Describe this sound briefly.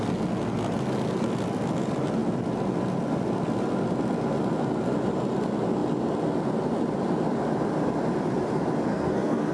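Turboprop engines and propeller heard from inside the passenger cabin.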